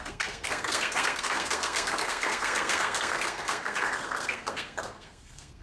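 Audience applauding with many fast hand claps, dying away about four and a half seconds in.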